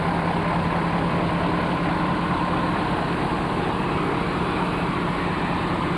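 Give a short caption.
Mobile truck crane's diesel engine running steadily.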